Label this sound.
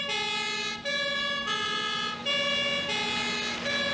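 fire engine siren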